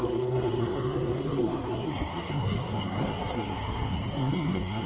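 JR West 227 series electric train heard from inside its motor car as it slows, with rumble from wheels on rail. The traction inverter's whine falls slightly in pitch for about two seconds, then changes to steady high tones.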